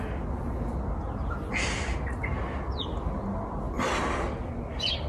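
A person breathing out hard twice during ab crunches, short breathy puffs about two seconds apart, one with each rep.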